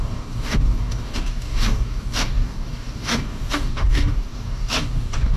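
A cloth rag rubbed and wiped along a rusty 2-inch square steel tube: a series of short, irregular scuffs.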